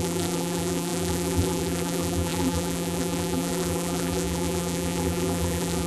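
Steady electrical mains hum with several overtones over a layer of hiss, with no programme sound: the blank stretch of an archival broadcast tape recording.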